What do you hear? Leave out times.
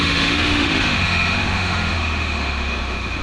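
Sport quad's engine revving hard and wavering in pitch as it is ridden fast over a dirt track.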